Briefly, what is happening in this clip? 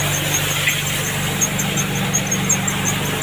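Tractor-driven multicrop cutter-thresher running steadily at working speed: a continuous machine drone with a low hum and a fast, even ticking above it.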